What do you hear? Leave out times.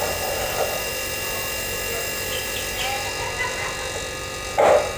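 Refrigerator compressor running with a steady, faint buzz while refrigerant is charged into the sealed system.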